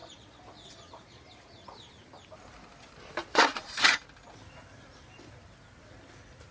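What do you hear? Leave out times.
Chickens clucking.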